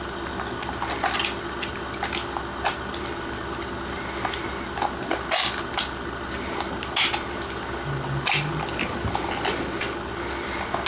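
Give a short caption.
Wet hands being scrubbed.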